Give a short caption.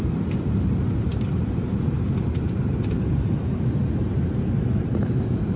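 Steady low rumble of an Airbus A380's cabin in cruise, heard from an economy seat, with a few faint ticks.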